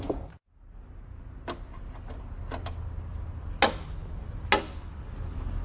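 Scattered sharp clicks and taps of a screwdriver and parts against a car door module's plastic carrier panel, the two loudest about a second apart near the middle, over a low steady rumble.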